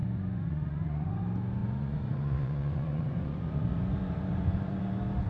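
A Yamaha MT-10's crossplane inline-four engine pulling away from a stop under throttle. The revs rise just after the start and climb slowly, then dip briefly near the end as it shifts up a gear, over a steady rush of wind and road noise.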